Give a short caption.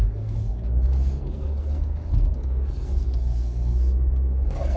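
Ineos Grenadier SUV driving along a rutted dirt trail, heard from inside the cabin: a steady low rumble from its BMW inline-six engine and drivetrain.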